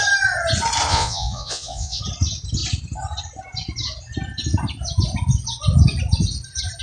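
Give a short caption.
Small birds chirping in short, scattered calls, over low thumps and rustling from leaves brushing against a handheld phone.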